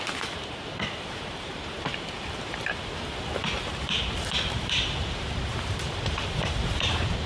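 Wood being struck: about a dozen sharp knocks at irregular intervals, the loudest bunched around the middle.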